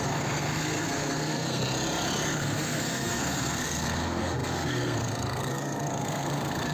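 Motorcycle engine running steadily at speed, with a dense rushing hiss over it.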